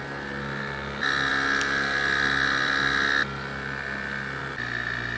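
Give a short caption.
Small boat outboard motor running steadily under way.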